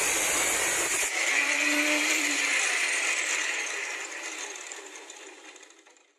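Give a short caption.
Angle grinder in a pivoting stand running at speed.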